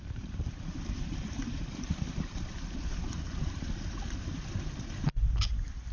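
Steady low rumble of wind on the microphone over shallow creek water, broken by a sudden drop-out about four and a half seconds in and a short sharp noise just after.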